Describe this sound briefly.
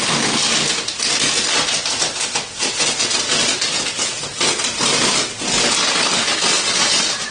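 Blue painter's tape being peeled off a textured, freshly painted wall while the paint is still wet: a continuous, uneven crackling that swells and eases as the tape comes away.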